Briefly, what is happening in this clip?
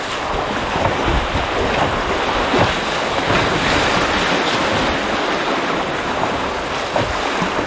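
Fast, swollen river water rushing around a solo canoe.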